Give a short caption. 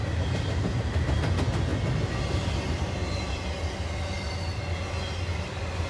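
Double-stack intermodal freight cars rolling steadily past at close range: a continuous rumble of steel wheels on rail, with thin, high wheel squeal coming and going over it.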